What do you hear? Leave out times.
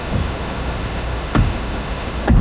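Dull knocks and thumps on a small boat's hull as gear is handled.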